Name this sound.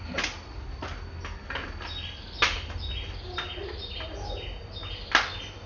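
plastic housing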